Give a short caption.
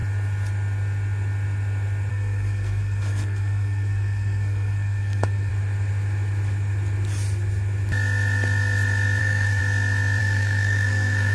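Steady electrical mains hum with a faint high whine.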